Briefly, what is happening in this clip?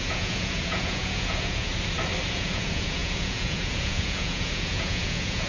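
High-pressure water jet hissing steadily as a ship's hull is washed down in dry dock.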